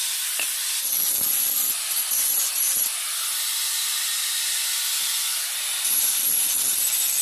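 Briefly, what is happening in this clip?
Electric angle grinder grinding a steel blade: a steady motor whine under a harsh rasp that swells and drops as the disc bites into the metal and eases off.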